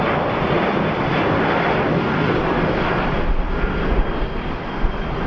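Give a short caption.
Jet airliner engines running at an airport: a steady, loud rush of jet noise with a few brief swells.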